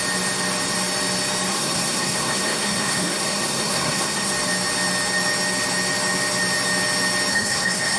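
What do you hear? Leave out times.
KitchenAid stand mixer motor running steadily, driving the Gourmet Pasta Press attachment as it extrudes spaghetti: an even electric-motor hum with a constant high whine.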